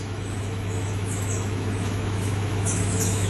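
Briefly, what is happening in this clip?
A small monkey, a red-handed tamarin, giving many short, very high-pitched chirps that drop quickly in pitch, scattered singly and in little runs.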